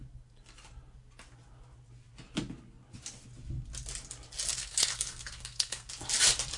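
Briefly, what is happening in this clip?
The foil wrapper of a 2023 Panini Legacy football card pack being torn open and crinkled by hand.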